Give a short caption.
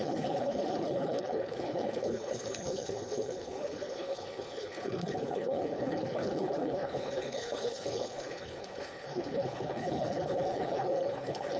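Scuba diver breathing through a regulator underwater.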